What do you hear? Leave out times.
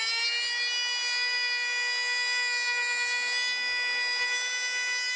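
Dremel rotary tool with a sanding bit spinning up.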